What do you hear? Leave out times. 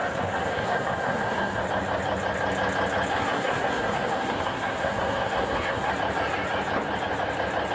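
Diesel engine of an Alishan Forest Railway train running steadily, with a rapid even pulse and a steady whining tone.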